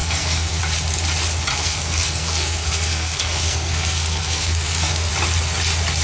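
Food sizzling in oil in a frying pan while being stirred, with faint scattered clicks of the utensil against the pan, over a steady low hum.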